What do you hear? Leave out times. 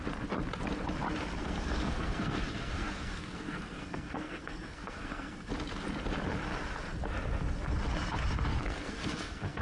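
Wind rushing over the microphone of an electric mountain bike riding a rough trail. Sharp knocks and clicks come at uneven times as the bike jolts over the ground.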